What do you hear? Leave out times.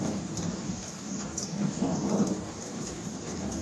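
Heavy downpour of a thunderstorm falling steadily, with thunder rumbling again and again.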